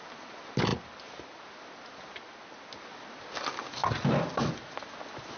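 Firewood logs being set down and stacked on the ground, wood knocking on wood: one knock at the start, a louder one about half a second in, then a quick cluster of clunks around three and a half to four and a half seconds in.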